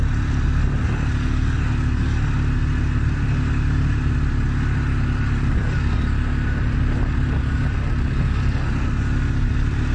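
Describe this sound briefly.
Polaris ATV engine running steadily while riding along a rough field track.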